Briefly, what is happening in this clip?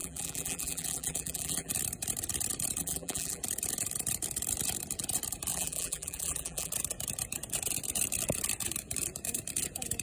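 Ground fountain firework spraying sparks.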